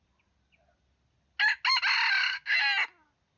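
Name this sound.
rooster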